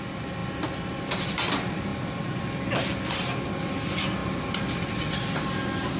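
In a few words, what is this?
press brake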